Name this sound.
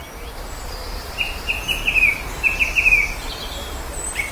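birds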